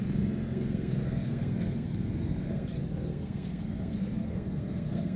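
Background ambience: a steady low rumble, with small birds chirping faintly and repeatedly over it.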